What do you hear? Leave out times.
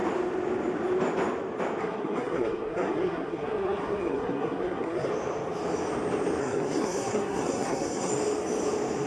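Em-501/Ema-502 metro train running through a tunnel, heard from inside the passenger car.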